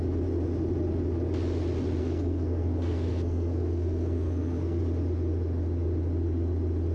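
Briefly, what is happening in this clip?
Piper Cherokee 180's four-cylinder Lycoming O-360 engine and propeller droning steadily in the cabin at constant power.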